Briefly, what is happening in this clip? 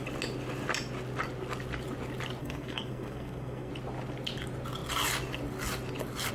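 Close-miked crunchy bites and chewing of seasoned fried chicken, with many sharp crisp crackles.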